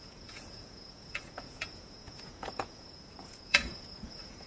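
Light scattered knocks and clicks as a stainless Staintune exhaust pipe and muffler are worked into place under a motorcycle's luggage rack, with one sharper knock about three-quarters of the way through. A steady thin high tone runs underneath.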